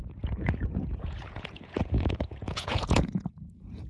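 Muffled sea water sloshing and bubbling around a camera held just under the surface while snorkelling, with a low rumble and irregular knocks. A louder stretch of splashing runs through the middle and stops shortly before the end.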